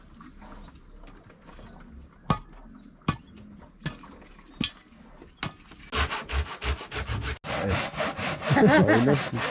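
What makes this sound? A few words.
handsaw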